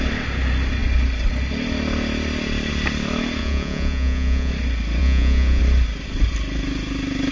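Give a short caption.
Dirt bike engine running as the bike is ridden up a rough trail.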